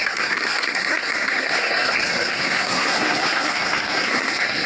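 Hall audience applauding steadily: dense, even clapping from many hands.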